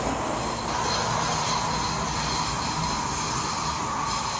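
Inside an MTR M-Train (Metro-Cammell electric multiple unit) running at speed through a tunnel: a steady rumble of wheels on rail with a high wheel squeal riding over it, a little louder about half a second in.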